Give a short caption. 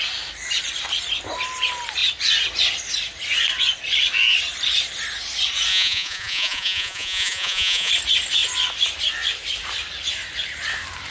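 Myna chicks calling from a tree: rapid, repeated harsh chirps and squawks.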